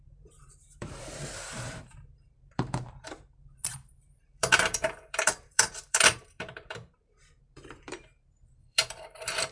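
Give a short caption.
Metal hand tools and sockets clinking and rattling as they are picked from a tool tray and handled on a workbench, with scattered knocks.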